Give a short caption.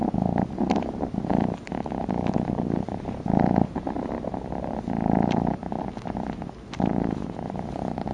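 A kitten purring loudly right against the microphone, with many small clicks and rustles over the purr.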